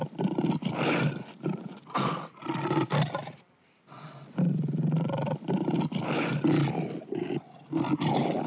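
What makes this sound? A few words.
lion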